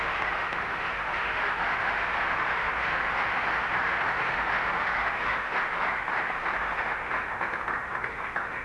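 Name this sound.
applause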